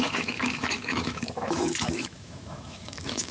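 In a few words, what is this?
chewing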